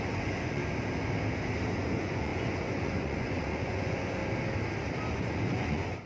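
Steady low rumble of a harbour tugboat's engine working a towline, mixed with wind on the microphone and water noise; it cuts off suddenly to silence about six seconds in.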